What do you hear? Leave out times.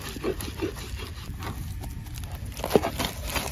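Hands kneading and pressing a crumbly dough in a bowl.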